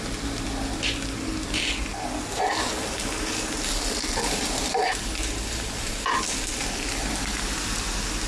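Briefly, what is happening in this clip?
A metal spoon stirring a fried sardine and onion mixture in a non-stick frying pan, with about eight scattered scrapes and clinks against the pan over a faint, steady sizzle.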